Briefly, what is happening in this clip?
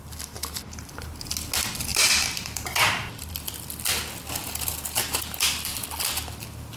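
SD card retail packaging (card backing and clear plastic blister) being torn and peeled open by hand.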